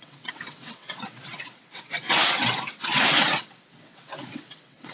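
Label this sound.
cat play mat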